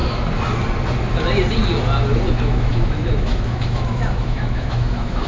瑞芳火車站, New Taipei City - Walking in the train station platform
Walking in the train station platform, Station Message Broadcast
New Taipei City, Taiwan, 2 December, 07:45